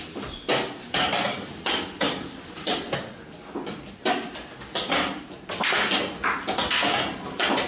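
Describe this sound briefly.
Wooden chess pieces clacking down on a wooden board and a chess clock's buttons being pressed in a blitz game: a quick, irregular run of knocks and clicks.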